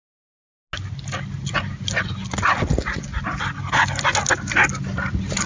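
Siberian husky panting close to the microphone, starting about half a second in. Near the end comes a loud rustle as its fur brushes against the microphone.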